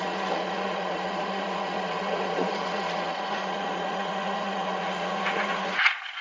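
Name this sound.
hum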